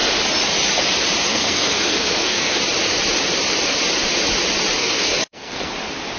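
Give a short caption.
Steady rush of flowing water.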